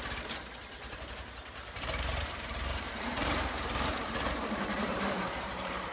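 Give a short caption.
1926 Ford Model T pickup's four-cylinder engine, fitted with a high-compression head, running as the truck pulls away and drives off.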